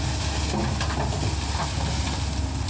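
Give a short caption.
Komatsu hydraulic excavator's diesel engine running steadily as it digs and swings, with a few sharp knocks and clatters of rock late on.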